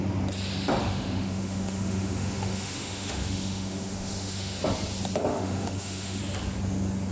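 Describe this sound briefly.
Resistance seam welder's copper wheel electrode rolling along the seam of a stainless steel water tank's end cover, welding it to the body: a steady electric hum with a hiss that swells and fades.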